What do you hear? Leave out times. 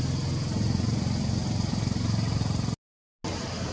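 Outdoor ambience.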